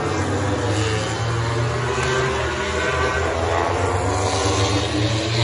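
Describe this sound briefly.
MotoGP prototype racing motorcycles' four-cylinder engines at speed on the track, their notes rising and falling as the bikes pass.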